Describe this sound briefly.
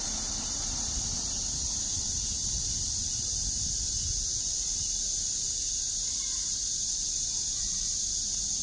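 Steady high-pitched drone of an insect chorus.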